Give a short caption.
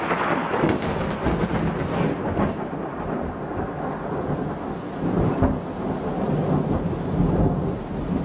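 Heavy thunderstorm.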